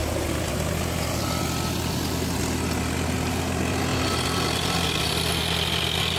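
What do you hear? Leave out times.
Small farm tractor's engine running steadily as it pulls a rotavator through a flooded rice field, churning the mud.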